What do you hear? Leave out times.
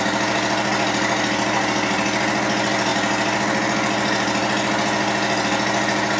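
The V-twin engine of a 2014 Honda Shadow Spirit 750, fitted with Cobra aftermarket exhaust pipes, idling steadily.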